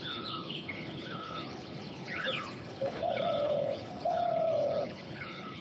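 Forest birds calling: one bird repeats a short curved whistle about once a second over scattered higher chirps, and two longer, lower cooing notes come in the second half, the loudest sounds here. The sound fades out at the end.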